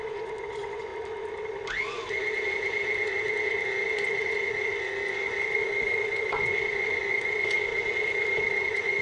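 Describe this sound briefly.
KitchenAid stand mixer driving its food-grinder attachment, grinding raw beef: a steady motor whine.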